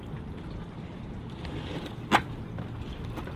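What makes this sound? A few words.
kayak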